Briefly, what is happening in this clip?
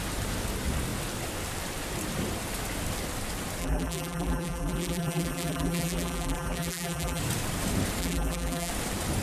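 Heavy rain falling steadily, with low rolls of thunder.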